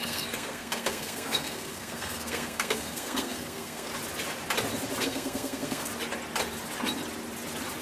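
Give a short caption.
Stones and broken rubble clattering and crunching as they are dug through and moved, with many sharp knocks over a steady low hum.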